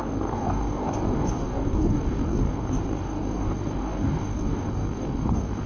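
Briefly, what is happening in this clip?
Blue tit nestlings peeping.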